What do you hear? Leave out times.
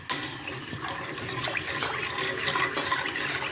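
Metal spoon stirring coconut milk in a metal wok.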